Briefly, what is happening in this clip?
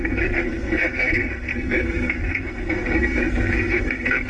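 Engine of an off-road rally vehicle running steadily under way along a rough dirt track, with a continuous low rumble.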